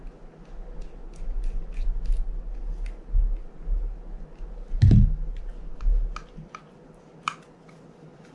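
Small parts and tools of a Penn Spinfisher 750SS spinning reel clicking and tapping during disassembly, with one louder knock about five seconds in and a few sharp ticks after it.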